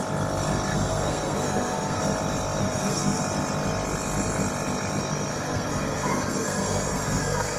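Copeland refrigeration compressor in a ZXL 750 condensing unit running steadily: an even humming drone with several steady tones and a rough buzz underneath. It is the abnormal running noise that the technician is checking as a problem.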